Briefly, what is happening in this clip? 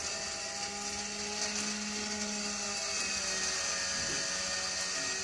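Electric rotisserie spit motor running steadily.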